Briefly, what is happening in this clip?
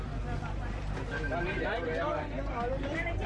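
Several people talking at once in a crowded ferry passenger cabin, over a steady low hum.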